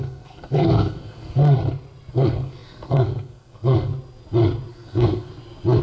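Male lion roaring: the end of a roaring bout, a series of about ten short, deep grunts a little under a second apart, each briefer than the last.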